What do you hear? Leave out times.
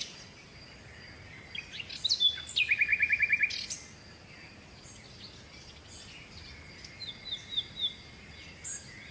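Wild birds calling: sharp chirps and short whistles.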